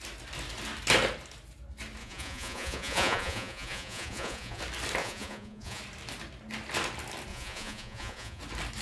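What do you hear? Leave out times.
Plastic courier mailer bag crinkling and tearing as it is ripped open by hand, with cardboard toothbrush boxes rustling and scraping as they are pulled out and handled. Irregular rustles throughout.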